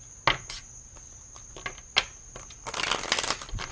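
A deck of tarot cards being shuffled by hand: a few sharp clicks and taps, then a rapid rattling flutter of cards about three seconds in.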